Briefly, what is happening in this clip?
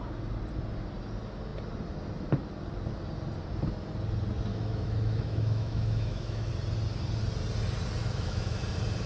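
Heavy rotator tow truck's diesel engine running steadily with its hydraulics working, a constant low rumble.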